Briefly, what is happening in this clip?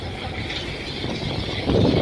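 Helicopter flying over, a steady high whine above a choppy low rotor rumble.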